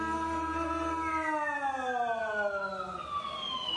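A singer holds a long note over a low instrumental chord. The chord drops away about one and a half seconds in, and the voice slides steadily down in pitch until the end.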